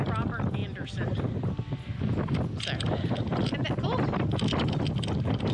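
Strong wind buffeting the microphone with a heavy, low rumble, and a woman's voice talking through it.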